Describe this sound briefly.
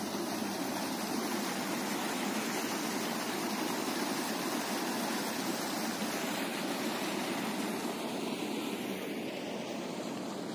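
Swollen, fast river water rushing over a weir spillway: a steady, even rush.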